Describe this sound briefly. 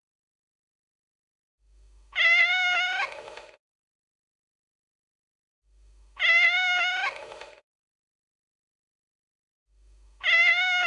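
A domestic cat meowing.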